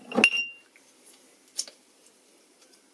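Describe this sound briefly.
Pepper mill grinding over a frying pan.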